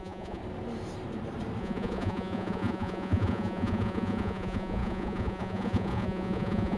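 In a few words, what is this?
bus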